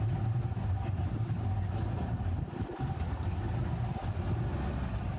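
Motorboat engine running steadily: a loud, even low rumble with a steady higher hum above it.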